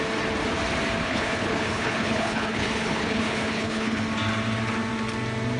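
Fully automatic horizontal hydraulic baling press and its feed conveyor running: a steady mechanical whir and hiss with a few steady hum tones, and a lower hum coming in about four and a half seconds in.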